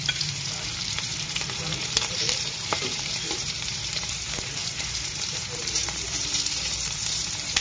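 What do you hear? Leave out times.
Tuyo (dried salted fish) sizzling as they fry in oil in a wok, with a metal spatula stirring and scraping against the pan.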